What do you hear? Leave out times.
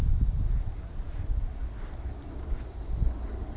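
Steady rush of a pond fountain spraying water.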